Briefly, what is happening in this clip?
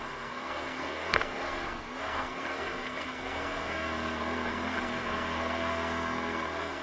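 Taotao 150cc ATV's single-cylinder four-stroke engine running under throttle while riding, its pitch rising and falling.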